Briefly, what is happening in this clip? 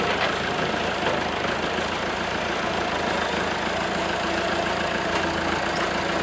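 Farm tractor engine idling steadily.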